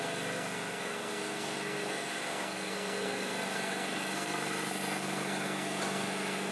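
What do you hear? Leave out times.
Automatic screen printing press running: a steady machine hum, with several short hisses of compressed air from its pneumatic valves as it cycles and indexes.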